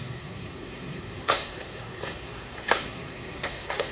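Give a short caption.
Nerf Elite 2.0 foam-dart blaster being reloaded and handled: a series of sharp plastic clicks and clacks, about ten in all.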